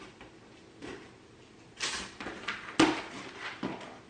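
Cardboard shipping box being opened by hand: a series of separate scrapes, tearing and knocks of the cardboard, the sharpest knock about three seconds in.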